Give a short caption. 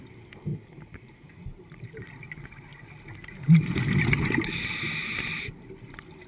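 A scuba diver breathing through a regulator underwater.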